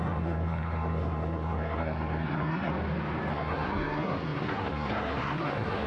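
Lockheed C-130 Hercules four-engine turboprop passing low overhead on approach to land: a loud, steady propeller and engine drone with a deep low hum.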